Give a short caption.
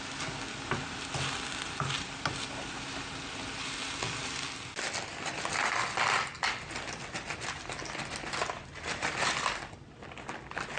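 Stir-fry sizzling in a frying pan as a wooden spatula turns noodles, beef and vegetables.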